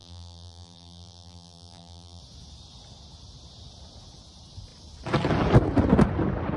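Thunderclap from a close lightning strike: a sudden, very loud crack about five seconds in, with sharp cracking for the next second and then rumbling on. Before it there is only a steady high-pitched hiss.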